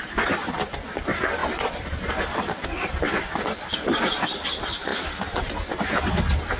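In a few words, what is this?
ambience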